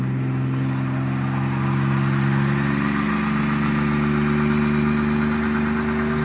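Ford Ranger 3.0 pickup doing a burnout: the engine is held at steady high revs while the rear tyres spin, with a steady hiss from the spinning tyres over the engine note.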